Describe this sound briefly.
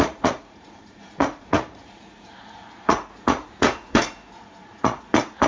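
Metal loaf tins filled with cake batter rapped down on a surface again and again: sharp knocks in short quick runs of two to five, the usual way of settling the batter and knocking out air bubbles before baking.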